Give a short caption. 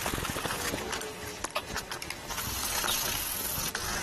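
Bristle brush scrubbing leather cleaner cream into a leather car seat: faint, scratchy rustling strokes with many small ticks.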